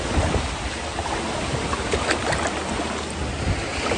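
Swimming-pool water sloshing and lightly splashing as a person swims through it, close to the microphone, with small scattered splashes.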